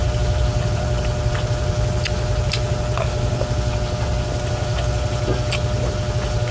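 Eating sounds: a handful of sharp clicks and smacks spread over several seconds as rice and canned sardines are chewed and scooped with a wooden spoon, over a steady low hum.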